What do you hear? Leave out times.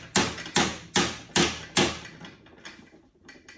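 Hammer tapping roll pins into a Hurst shifter's selector pin.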